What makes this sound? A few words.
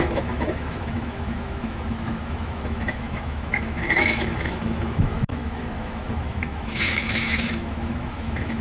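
coffee grinder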